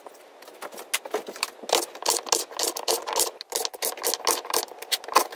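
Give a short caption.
Kitchen knife trimming and halving Brussels sprouts on a wooden cutting board.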